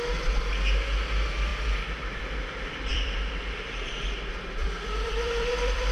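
Electric indoor go-kart running at speed, its motor whine rising in pitch as the kart accelerates, near the start and again over the last two seconds, over a heavy low rumble and tyre and track noise.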